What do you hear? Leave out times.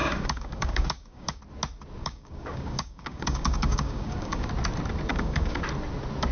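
Fast typing on a computer keyboard.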